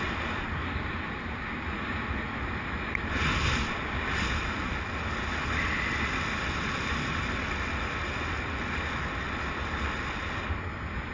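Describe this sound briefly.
Steady rush of airflow over the camera microphone during paraglider flight.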